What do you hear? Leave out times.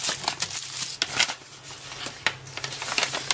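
Paper wrapping crinkling and rustling as it is unfolded by hand, with frequent small clicks and taps as the contents are handled.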